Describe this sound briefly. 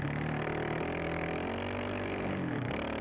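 Honda TRX700XX sport ATV's single-cylinder engine with an FMF aftermarket header, ridden along a gravel trail with the throttle repeatedly opened and eased off, so the engine note keeps rising and falling over a steady rush of noise.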